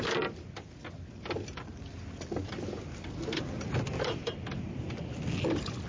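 Water splashing and dripping in scattered short strokes as a gill net is hauled over the side of a small boat, over a steady low rumble.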